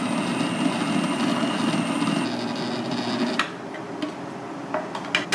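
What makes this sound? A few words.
food processor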